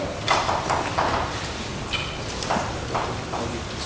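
Chalk on a blackboard: faint, irregular taps and short scratches as someone writes, a few strokes a second.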